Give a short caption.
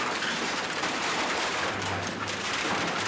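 Komar EM-40G auger compactor's screw auger crushing a treadmill and a wooden pallet: continuous grinding with frequent cracks and snaps of splintering wood and breaking plastic.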